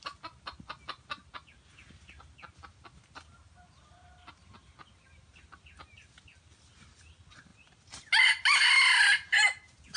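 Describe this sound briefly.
Junglefowl clucking in quick runs of short clucks.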